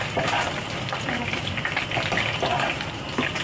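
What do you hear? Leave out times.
Mantis shrimp frying in oil in a ceramic-coated wok with a steady sizzle.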